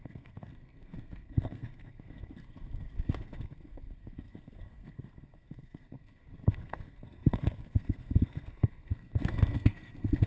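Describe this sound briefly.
Mountain bike riding along a dirt singletrack: a steady rumble of tyres on the trail with frequent sharp knocks and rattles from the bike over bumps.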